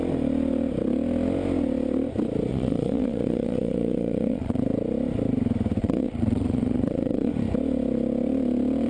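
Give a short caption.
Dirt bike engine heard from on the bike, running hard on a woods trail.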